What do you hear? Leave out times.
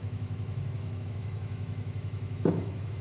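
A steady low mechanical hum with a fast pulsing beat, under onions in oil in a pot.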